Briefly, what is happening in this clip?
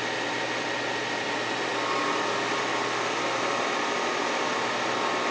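Milling machine spinning a carbide burr as it cuts a recess into a tool-steel lathe-cutter blank: a steady machine whine with a low hum.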